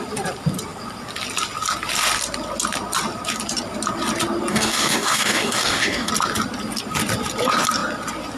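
Irregular clicks and rattles of a wire bird trap cage being handled, with a trapped wild bulbul fluttering against the wires.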